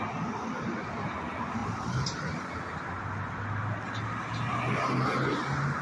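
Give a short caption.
Cars passing close by on the road.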